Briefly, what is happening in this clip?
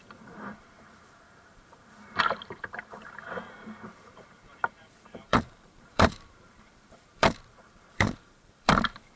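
Kayak paddle strokes: the blades slapping and splashing into shallow water close beside the bow. A few scattered strokes come first.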